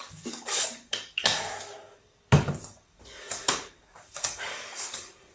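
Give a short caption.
Scattered knocks, clicks and brief rustling from someone moving about and handling things in a small room.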